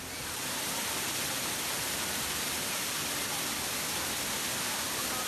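Waterfall pouring onto rock and into a pool: a steady, dense rush of falling water that comes up within the first half second.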